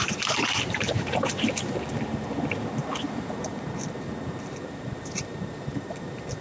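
Crackly rustling of gloved fingers working a small part, lasting about two seconds. Then faint, scattered clicks from a small screwdriver at the tablet's plastic back cover.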